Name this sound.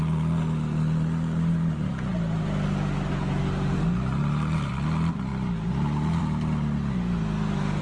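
sports car engine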